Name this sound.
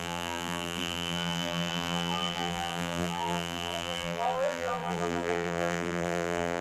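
traffic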